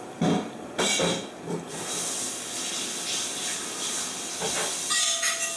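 Two clanks, then garlic butter and clam juices sizzling in a just-grilled pan of large clams, a steady hiss from about one and a half seconds in.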